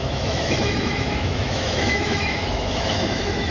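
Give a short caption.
Norfolk Southern intermodal freight train's double-stack and trailer cars rolling past close by: a steady, loud rumble and clatter of steel wheels on the rails.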